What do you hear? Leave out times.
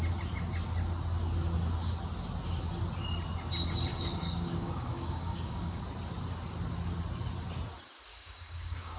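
Outdoor backyard ambience.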